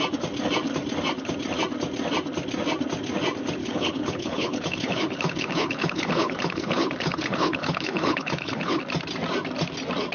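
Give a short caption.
20 HP single-cylinder horizontal diesel engine running steadily, with a fast, even mechanical clatter.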